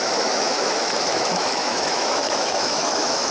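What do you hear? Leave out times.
Shallow mountain stream running over a rocky riffle: a steady rush of water, with a few faint ticks.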